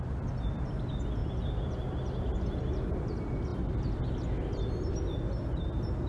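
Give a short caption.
Outdoor street ambience.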